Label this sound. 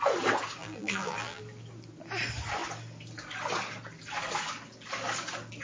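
water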